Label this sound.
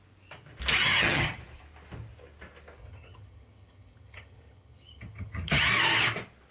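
drill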